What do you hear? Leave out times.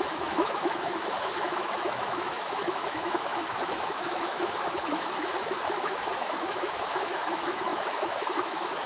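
Shallow river flowing over a rocky bed: a steady rushing babble of water over the stones, with brief small splashes here and there.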